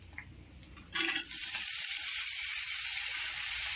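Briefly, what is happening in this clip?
Onions frying and sizzling in hot oil in a metal kadai, with a metal spatula scraping and clicking against the pan as they are stirred.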